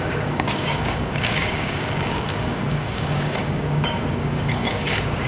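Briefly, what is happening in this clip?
Long knife drawn along a bluefin tuna's backbone and rib bones, with scattered metal clinks and clatter and a steady low hum behind.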